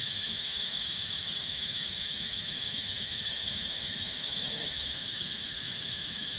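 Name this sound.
insects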